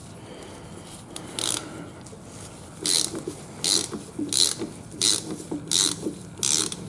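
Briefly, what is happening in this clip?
Hand ratchet clicking in short bursts on its return strokes as it turns a slit steel fitting down into damaged pipe threads in a hydraulic floor jack's base, using the fitting as a makeshift tap; the threads are tight and the fitting is turning under pretty good pressure. A couple of single bursts come first.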